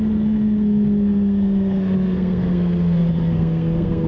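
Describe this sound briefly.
Car engine running at high, steady revs under way on the track.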